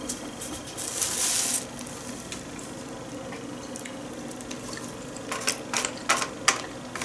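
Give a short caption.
Close-up eating sounds: wet chewing and mouth noises.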